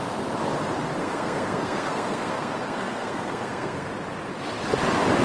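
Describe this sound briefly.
Ocean surf: waves breaking and washing ashore.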